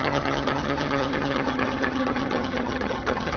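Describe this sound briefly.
1957 OTO Melara C25 R4 tractor engine being started by hand: a few uneven first firings.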